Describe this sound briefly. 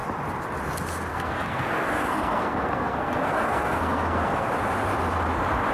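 Road traffic on the bridge roadway: cars passing one after another.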